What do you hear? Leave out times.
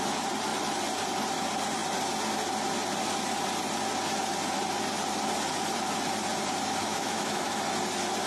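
Truck-mounted borewell drilling rig running steadily.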